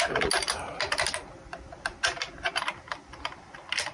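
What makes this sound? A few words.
hex key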